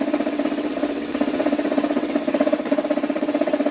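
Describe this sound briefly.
A 1-inch end mill turning at about 1,000 RPM in a Warco WM180 mini lathe's spindle, milling through aluminium plate under a slow hand feed.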